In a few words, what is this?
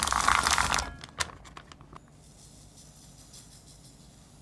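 frozen berries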